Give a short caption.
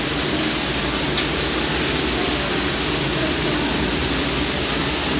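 Hobart conveyor dishwasher running, its wash jets spraying water inside the wash chamber with a steady rushing hiss over a low pump hum.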